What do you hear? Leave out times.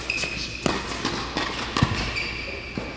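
Tennis play.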